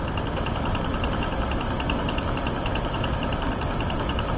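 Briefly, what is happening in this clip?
A cine projector running, a fast, even mechanical clatter from its film-advance mechanism, steady throughout.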